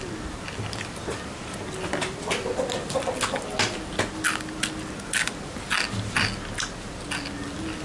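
Eating crispy grilled frogs: chewing, with sharp crunches and crackles that start about two seconds in and come often after that.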